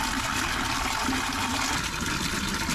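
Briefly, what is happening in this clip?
Water from an outdoor spigot pouring steadily into a plastic bucket.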